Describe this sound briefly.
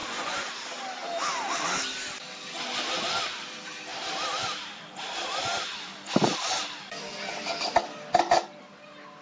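Corded electric drill boring pilot holes into pine boards in about eight short bursts, the motor spinning up and winding down each time.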